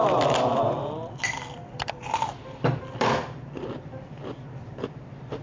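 A brief wordless vocal sound at the start, then a scatter of sharp clicks and crunches: bites into a crisp cracker and a spoon tapping in a small cup, trailing off in the second half.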